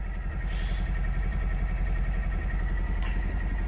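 Volkswagen engine idling steadily, heard from inside the cabin, with a faint thin high whine running along with it.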